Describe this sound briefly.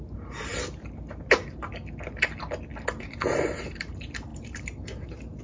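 Close-mic eating sounds: slurping sauce-coated glass noodles and chewing, with wet mouth smacks and a few sharp clicks.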